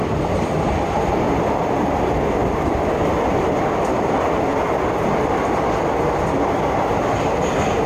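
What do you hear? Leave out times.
Express train running, heard from an open coach doorway.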